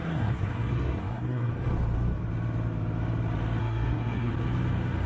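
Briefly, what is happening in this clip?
Fire engine's diesel engine running as the rig drives, heard from inside the cab as a steady drone.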